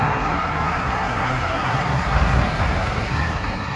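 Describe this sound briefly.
Road traffic noise from a vehicle on a near-empty city road.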